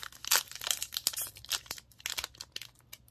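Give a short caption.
Foil wrapper of a Pokémon booster pack crinkling and tearing as it is opened by hand.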